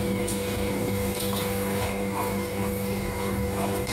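Steel spoon stirring hot milk in a steel pot, with a few faint scrapes and taps against the pot, over a steady low hum.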